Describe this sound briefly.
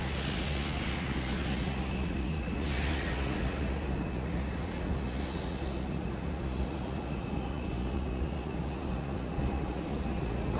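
Steady whine and rumble of jet aircraft and ground equipment running on an airport apron, with several steady high tones over the rumble.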